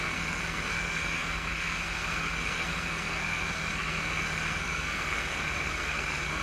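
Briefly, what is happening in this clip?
Alpi Pioneer 200 light aircraft's engine and propeller running steadily in flight, with airflow rushing past the wing-mounted camera.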